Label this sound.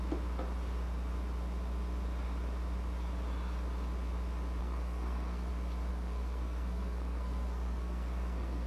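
hum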